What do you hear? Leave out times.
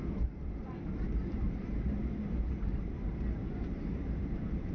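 Inside the cabin of a Boeing 737-800 rolling along the runway after landing: a steady, loud engine and airframe rumble.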